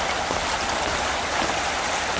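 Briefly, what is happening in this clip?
Steady rushing of running water.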